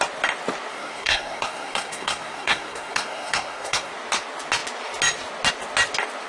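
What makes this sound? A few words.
hammer on anvil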